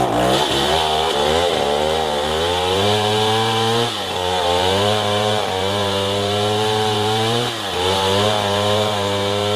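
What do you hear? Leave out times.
Large two-stroke chainsaw sawing through a thick tree trunk under heavy load.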